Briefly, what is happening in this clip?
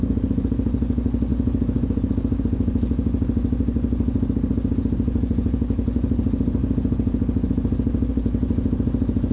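ATV engine idling steadily, close by, with an even hum that does not change.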